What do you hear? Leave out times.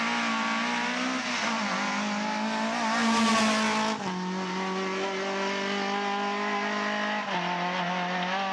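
Lada 2107 rally car's four-cylinder engine run hard at high revs.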